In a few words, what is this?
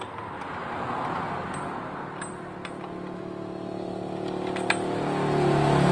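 impact wrench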